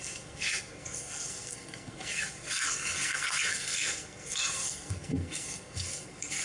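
Silicone spatula stirring wet grated carrot batter in a stainless steel bowl: irregular soft squelching and scraping strokes, with one brief low bump about two-thirds of the way through.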